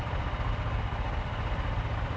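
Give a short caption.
Frontier OS27 portable bandsaw mill: its engine running under load as the band blade cuts through a Scots pine log.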